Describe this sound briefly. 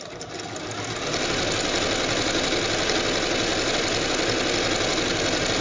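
Electric sewing machine stitching a seam.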